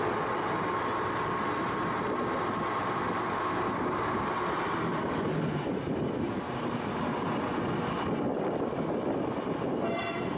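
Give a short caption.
Zillertalbahn diesel railcar running along the narrow-gauge track.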